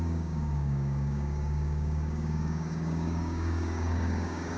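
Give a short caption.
Freshly rebuilt VW 2.0 TDI common-rail diesel engine running just after start-up.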